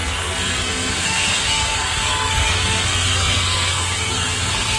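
Steady machinery noise with a low, even hum.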